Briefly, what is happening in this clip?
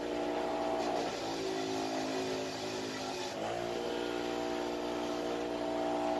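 Delta bench grinder running with a piston pressed against its wheel to scrub carbon out of the ring lands; the motor's steady whine shifts in pitch a few times as the pressure on the wheel changes, over a rough scrubbing noise.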